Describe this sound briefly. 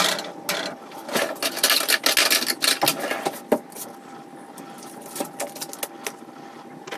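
Light kitchen handling sounds: rustling and clicks as a wrapped block of butter is handled and set into a glass bowl of flour.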